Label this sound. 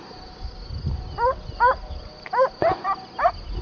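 animal bell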